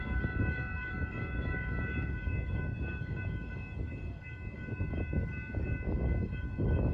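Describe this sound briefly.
Freight train cars rumbling and clattering past on the rails, with a crossing bell dinging faintly.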